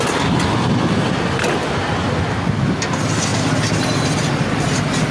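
Steady rumble of road traffic, with a few light clinks of a ladle against steel serving pots.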